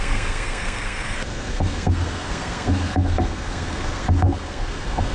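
Shallow mountain creek water running over granite. Then a series of dull, paired thumps as the handheld camera is carried over the rocks.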